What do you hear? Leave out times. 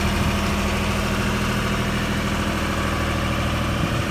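Diesel engine of a 2014 Genie Z45/25JRT articulating boom lift idling steadily.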